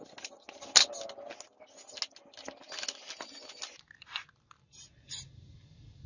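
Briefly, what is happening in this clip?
Aerosol spray-paint can: a run of regular rattling strokes.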